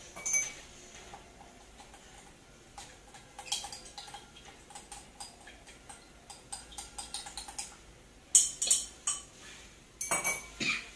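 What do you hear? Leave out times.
Small glass beakers and a metal spatula lightly clinking and tapping against each other and the bench while salicylic acid powder is scooped and weighed.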